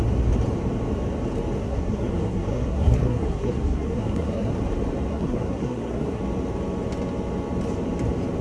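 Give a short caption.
Scania OmniLink city bus heard from the driver's cab while driving.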